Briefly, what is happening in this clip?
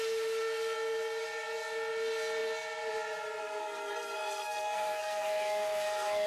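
Steam locomotive whistles blowing long and continuously, more than one pitch sounding at once, the main note stepping down and back up several times, over a hiss of steam.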